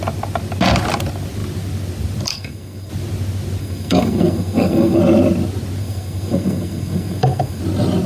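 Handling of a Lego mech and its box: four sharp clicks and knocks, the loudest about half a second in, with soft rustling of plastic pieces between them.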